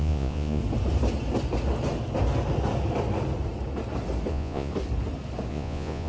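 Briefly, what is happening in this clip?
Passenger train running along the line: steady rumble with an irregular clatter of the wheels over the rail joints.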